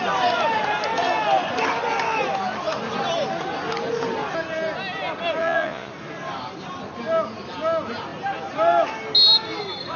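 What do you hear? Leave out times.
Several male voices shouting and calling to one another at once, players on the pitch heard without any crowd noise in an empty stadium.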